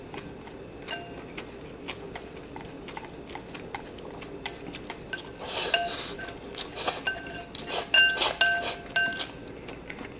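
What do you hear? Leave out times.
Chopsticks clicking and scraping against a ceramic rice bowl as the last rice is shovelled in.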